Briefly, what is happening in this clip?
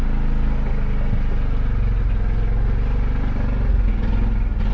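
Fishing boat's generator engine catching abruptly and running loud.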